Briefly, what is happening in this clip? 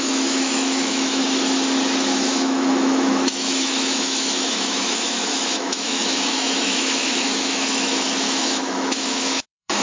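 Compressed-air hiss of a gravity-feed spray gun spraying paint, over a steady hum.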